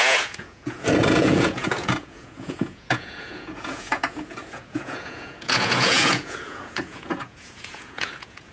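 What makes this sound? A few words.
drill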